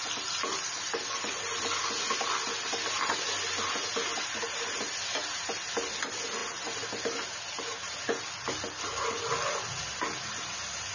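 Onion paste sizzling as it fries in hot oil in a steel kadai, stirred with a steel ladle that scrapes and clicks against the pan again and again.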